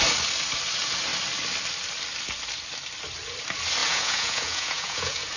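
Raw chicken pieces landing in a hot steel wok with a sudden loud sizzle, which carries on steadily as they are stirred, swelling again about three and a half seconds in.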